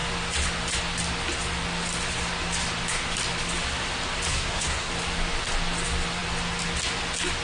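A tarot deck shuffled by hand: soft, irregular flicks and slides of cards, several a second, over a faint steady hum.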